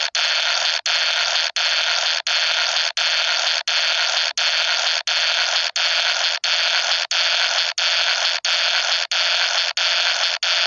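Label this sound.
static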